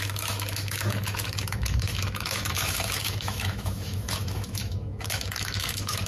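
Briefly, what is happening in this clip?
Piping bag crinkling and rustling in the hand as melted dark chocolate is squeezed out in lines.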